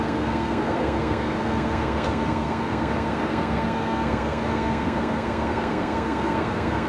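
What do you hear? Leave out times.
Steady mechanical hum of a running engine, with a constant rushing noise underneath.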